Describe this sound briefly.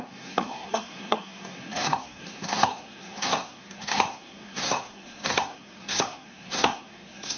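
Kitchen knife slicing and dicing a red onion on a wooden cutting board.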